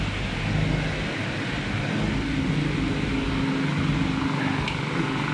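A motor vehicle engine running steadily, its pitch shifting a few times, with a faint click about four and a half seconds in.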